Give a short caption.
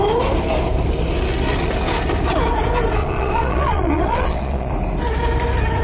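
Electric motor and gearbox of a 1/10-scale RC rock crawler whining as it climbs over rock ledges.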